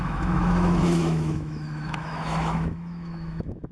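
A motor vehicle's engine and road noise, loud with a steady low hum, dying away about three seconds in.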